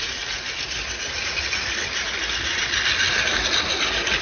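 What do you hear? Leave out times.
Battery-powered Plarail toy train running on plastic track: a small electric motor's steady whine and the wheels' rattle.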